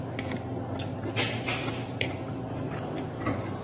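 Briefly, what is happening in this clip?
Someone eating boiled vegetables by hand: chewing and mouth noises.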